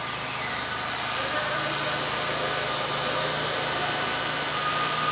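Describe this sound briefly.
Forklift engine idling steadily.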